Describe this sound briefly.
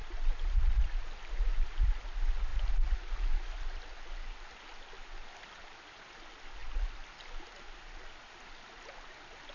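Flowing creek water heard underwater: a steady hiss.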